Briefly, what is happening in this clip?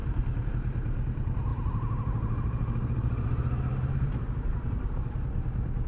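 Kawasaki Versys 650's parallel-twin engine running at low road speed.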